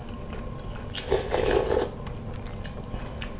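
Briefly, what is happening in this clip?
A man eating borscht from a wooden spoon close to the microphone: wet mouth sounds of sipping and chewing.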